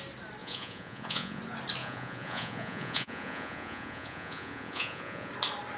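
Close-miked eating of paneer in curry sauce: wet chewing with a series of sharp, irregular lip smacks and mouth clicks.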